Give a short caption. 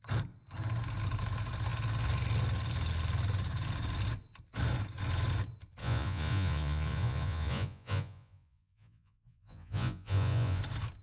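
Handheld electric drill boring through a metal pipe.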